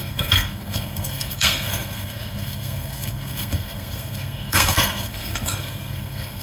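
Metal spoon scraping and clinking against a bowl while scooping a soft filling, with a few sharp taps: one loud one about a second in and two close together around four and a half seconds in. A faint steady low hum lies underneath.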